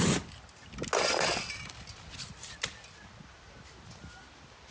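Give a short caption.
Handling noise.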